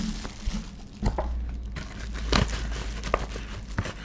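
Product packaging crinkling and rustling as it is handled, with a few small sharp clicks.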